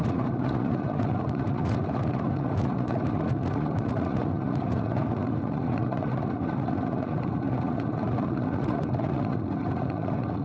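Steady rumble of wind and road vibration on a bicycle-mounted camera's microphone as the bike rolls along, with frequent small clicks and rattles from the mount.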